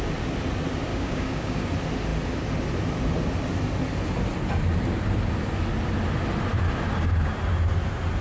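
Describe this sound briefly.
Airport people-mover train running on an elevated guideway, heard from inside the car.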